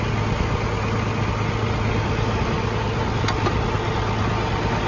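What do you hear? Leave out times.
Allis-Chalmers 7030 tractor's six-cylinder turbo diesel running steadily under load, pulling a John Deere 566 round baler through the windrows.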